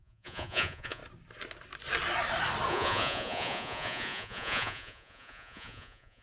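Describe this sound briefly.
A strip of tape being peeled off freshly fiberglassed plywood joints: a few short rips.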